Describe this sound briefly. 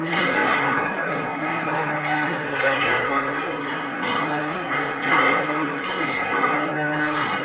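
A peal of several large church bells swinging and ringing together, their strokes overlapping in a steady, continuous jumble of tones.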